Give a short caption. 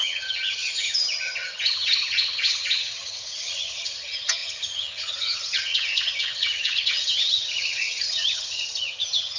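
Small birds chirping and calling, many short chirps overlapping.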